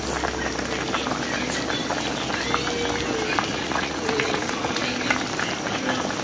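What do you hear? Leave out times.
Patin fish curry bubbling in a wok on the stove, a busy run of small pops and blips from the thick sauce at the boil.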